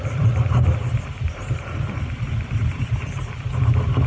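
Knife blade drawn in light strokes across a small fine-grit (10,000) whetstone to clean off a slight burr: faint, uneven rubbing with a couple of soft knocks.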